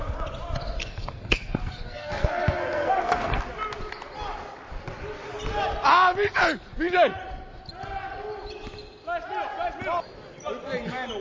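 Basketball play on a hardwood gym floor: sneakers squeaking in short, high-pitched chirps, knocks of the ball bouncing and feet landing, and a low rumble in the first few seconds.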